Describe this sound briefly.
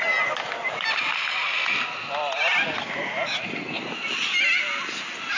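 Sideline crowd at a junior rugby league match talking and calling out.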